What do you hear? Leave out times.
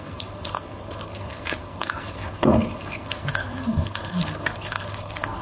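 Pembroke Welsh Corgi puppy biting and chewing a plastic toothbrush held out to it: quick clicks of teeth on the plastic.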